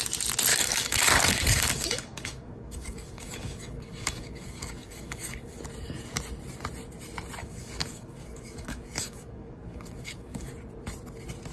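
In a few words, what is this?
card pack wrapper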